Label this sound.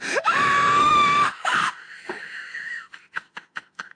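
human voice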